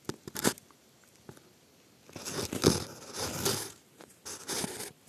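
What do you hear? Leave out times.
Close handling noise.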